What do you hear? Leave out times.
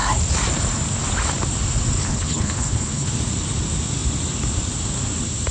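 Insects singing as one steady high-pitched tone, over a low background rumble.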